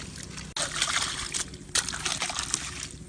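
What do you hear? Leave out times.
A hoe blade chopping into wet mud and shallow puddle water: repeated sharp strikes with sloshing and splashing water, over a steady low hum.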